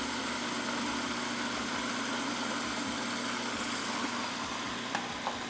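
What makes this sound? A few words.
food processor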